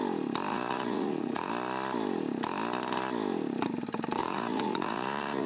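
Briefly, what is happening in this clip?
Tomos A35 moped's small two-stroke single-cylinder engine running.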